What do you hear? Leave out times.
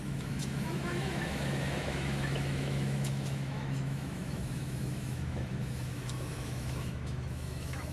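A vehicle engine running steadily.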